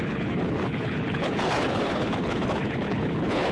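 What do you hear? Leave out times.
A 6 hp Evinrude outboard motor running steadily, driving a small jon boat under way, with heavy wind buffeting the microphone.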